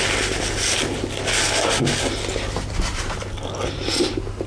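A man chewing food, with soft, irregular eating and mouth noises and a few small clicks. A paper napkin rubs across his mouth near the start.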